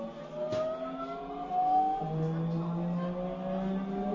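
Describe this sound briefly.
Osaka Municipal 66 series early-build subway car's GTO-thyristor VVVF inverter whining as the train accelerates: several tones rise steadily in pitch, changing pattern in steps, over the rumble of the train running.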